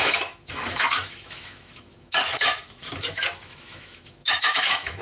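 Plates and pans clattering against each other in a stainless steel sink as they are scrubbed by hand, with some water splashing; four separate bursts of clatter.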